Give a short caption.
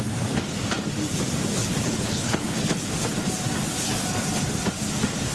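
A train headed by four Austerity saddle-tank steam locomotives working hard, heard from an open carriage window: a dense, steady mass of exhaust noise with the carriage wheels clattering over the rail joints.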